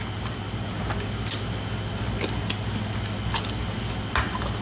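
Person quietly chewing spicy ramen noodles, with two sharp clicks, one about one and a half seconds in and one a little past four seconds, over a low steady hum.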